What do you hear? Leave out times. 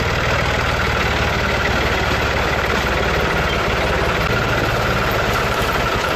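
Small farm tractor's diesel engine running steadily with a rapid knocking beat, the tractor hauling cut bay-laurel branches.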